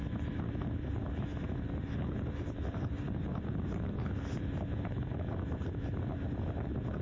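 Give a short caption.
BMW G310 R's single-cylinder engine running steadily at highway cruising speed, with wind rushing over the microphone.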